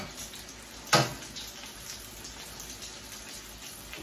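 Rolled potato tacos frying in hot oil in a pan: a steady, faint sizzle and crackle, with two sharp knocks from the tongs, the louder one about a second in.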